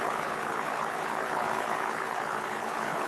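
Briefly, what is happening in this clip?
Paramotor engine and propeller running steadily.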